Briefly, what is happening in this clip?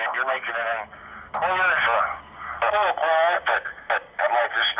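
Another station's voice received over FM through an amateur radio transceiver's speaker, thin and tinny like a phone line, in bursts of speech with short breaks.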